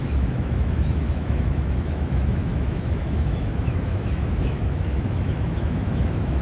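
Steady low outdoor rumble with a few faint, short bird chirps through the middle.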